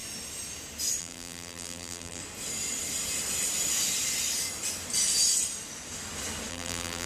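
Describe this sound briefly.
Norfolk Southern freight cars rolling past close by, steel wheels rumbling steadily on the rail. Several bouts of high-pitched wheel squeal come and go.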